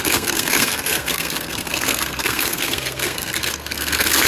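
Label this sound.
plastic bag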